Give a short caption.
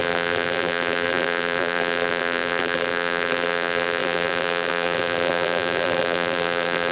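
An engine running steadily at a constant speed, a loud, unchanging drone with no revving or change in pitch.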